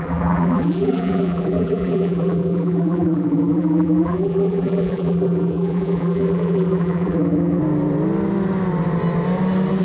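FPV quadcopter's brushless motors and propellers whining on a 4S battery, the pitch dipping and rising with the throttle and climbing near the end.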